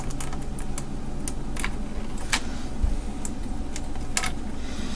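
Irregular small clicks and taps of DIP logic chips being handled and pressed into IC sockets on a circuit board, about ten in all, over a low steady background hum.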